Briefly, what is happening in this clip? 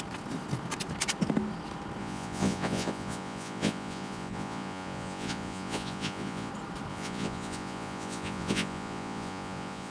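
Irregular metallic clinks, taps and brief scrapes as a sheet-steel inverter case.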